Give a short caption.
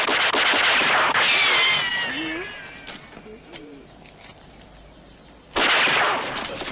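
Film soundtrack of a firefight.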